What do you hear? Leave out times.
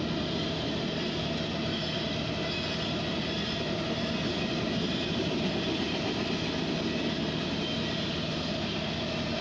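Tank cars of a CSX freight train rolling past, a steady rumble and rush of wheels on rail that holds even throughout.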